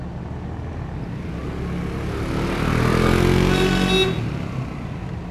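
A motorcycle passes close by. Its engine grows louder over a couple of seconds, peaks about three and a half seconds in, then drops off sharply and fades. The rider's own scooter engine runs steadily underneath.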